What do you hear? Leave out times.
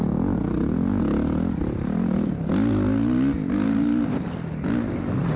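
Motocross dirt bike engine heard from the bike itself, racing at hard throttle, its pitch climbing and dropping over and over through the straights and corners.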